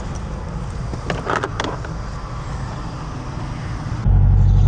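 Steady low rumble of motorway traffic and vehicles, with a few light knocks about one and a half seconds in. Near the end it switches abruptly to a louder steady low drone of road noise inside a moving car.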